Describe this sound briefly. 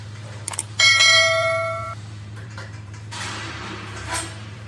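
A couple of light metal clicks.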